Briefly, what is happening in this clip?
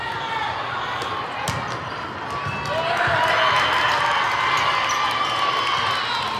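Indoor volleyball play: the ball being struck and hitting the floor in sharp knocks, with players calling out and a constant din of voices, all echoing in a large hall.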